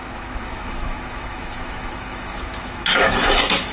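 Hands handling a nylon hooklink and small tackle on a table: quiet rubbing and handling noise, then a brief, much louder clatter or scrape near the end.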